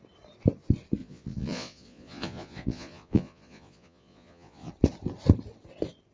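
Fabric rustling and soft knocks as folded clothes are pressed down and arranged by hand inside a cloth storage bag stiffened with cardboard, in a handful of short, irregular sounds.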